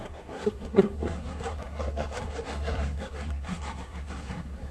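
Hands rubbing and handling felt and cardboard craft pieces: faint, scratchy rustling made of many small ticks, over a steady low hum.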